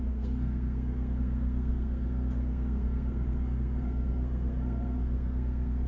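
Steady low rumble of a jet airliner taxiing after landing, heard from inside the cabin, with a faint steady whine above it.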